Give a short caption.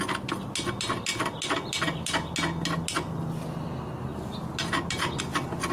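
A screwdriver tip scraping and chipping old gasket material off the flange of an aluminium Honda D16A6 intake manifold: a rapid, irregular string of sharp metal scrapes and clicks.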